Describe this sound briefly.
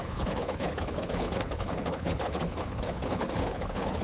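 Heavy rain falling steadily, a dense pattering of drops over a low, steady rumble.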